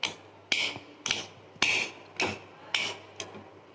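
A metal spoon striking and scraping against a bowl in short, sharp knocks about twice a second, breaking up boiled tomatoes and soaked red chillies.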